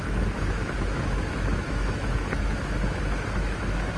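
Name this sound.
blower fan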